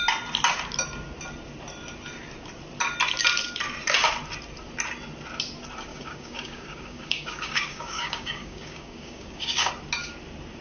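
Plastic wiring-harness connectors and cables clicking and rattling as they are handled and plugged into the rear sockets of a car navigation head unit, in scattered bursts of short clicks.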